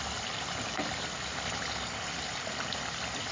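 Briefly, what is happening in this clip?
Spring rolls deep-frying in hot oil: a steady sizzle and bubbling, broken by scattered small pops and crackles.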